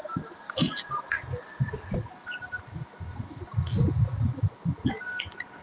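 Scattered clicks and soft knocks from a lectern microphone being handled as a reader takes her place, with a faint steady tone from the PA underneath.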